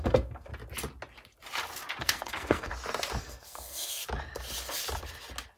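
Tracing paper being slid and handled on a Fiskars paper trimmer: irregular rustling with small knocks and taps on the trimmer's plastic base, and a longer stretch of rustling a little past the middle.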